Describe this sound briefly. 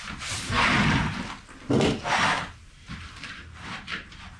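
Clear plastic shelf liner rustling and crinkling in several bursts as it is handled.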